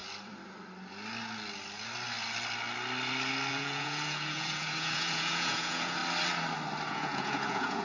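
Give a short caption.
Stock UAZ off-roader's engine working hard on an off-road sprint course, its pitch rising and falling repeatedly as the driver goes on and off the throttle, with several sharp dips.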